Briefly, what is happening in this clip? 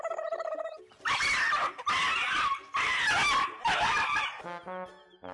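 Frightened dogs yelping and barking in loud bursts, startled by a figure in a lion costume.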